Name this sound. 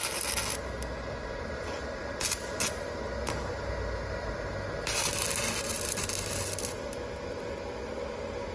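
arc welder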